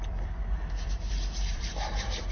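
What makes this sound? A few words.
hand rubbing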